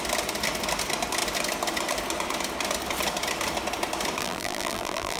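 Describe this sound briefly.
KOA-550 multi-pocket banknote sorter spinning up.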